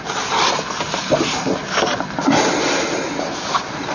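Pages of a colouring book being turned by hand and pressed flat: faint paper rustling and brushing, with a few soft taps.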